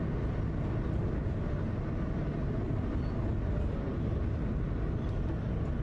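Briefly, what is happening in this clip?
R160B Siemens subway car running along the track: a loud, steady rumble of wheels on rails and the car's running gear.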